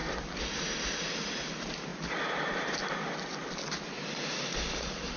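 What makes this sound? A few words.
runner breathing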